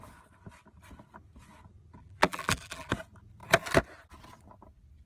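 A chef's knife chops an orange bell pepper on a cutting board. About five sharp knocks of the blade hitting the board come in a quick run around the middle, with softer slicing and scraping sounds between them.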